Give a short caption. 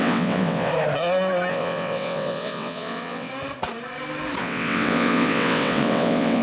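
Rally car engines revving hard and falling back through gear changes, one car after another on a tarmac stage.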